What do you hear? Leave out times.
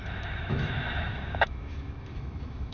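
CSX freight train cars rolling past through a grade crossing: a steady low rumble with scattered sharp clacks.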